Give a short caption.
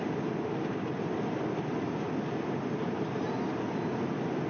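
Steady low roar of an Airbus A330-300's engines and airflow heard inside the passenger cabin in flight, even and unchanging.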